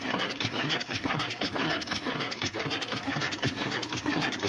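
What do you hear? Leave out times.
Old stationary diesel engine running steadily, with a fast, even beat.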